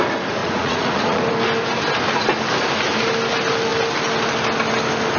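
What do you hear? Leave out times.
Cat 374 long-front demolition excavator at work: its Cat C15 diesel engine runs under load, with a steady clatter of concrete and debris breaking and falling.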